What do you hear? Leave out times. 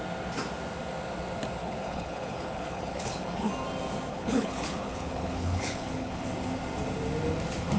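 Inside an MTR Kwun Tong Line metro car as the train pulls out of a station and picks up speed.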